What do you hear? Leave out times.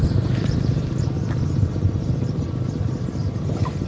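Outdoor ambience: a steady low rumble, with insects chirping faintly and a thin high steady insect drone.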